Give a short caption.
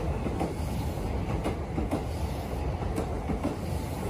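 An electric passenger train running past close by on the track beside the platform, its wheels clacking over the rail joints.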